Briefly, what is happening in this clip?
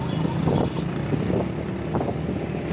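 Motorcycle engine running steadily at riding speed, with wind buffeting the microphone of a camera carried on a moving motorcycle.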